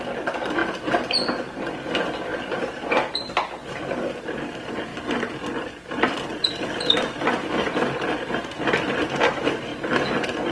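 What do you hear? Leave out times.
Yarn ball winder turning, its gears whirring and clicking steadily as it pulls yarn off a wooden umbrella swift, with short high squeaks now and then.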